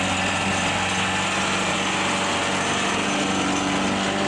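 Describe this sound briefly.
Old Mercedes-Benz Unimog 411's four-cylinder diesel engine running at steady, low revs as the truck crawls up a muddy slope and past, its pitch holding level throughout.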